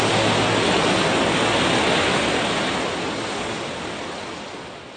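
Steady rushing of waves and wind, fading out over the last few seconds, with a low hum that stops about half a second in.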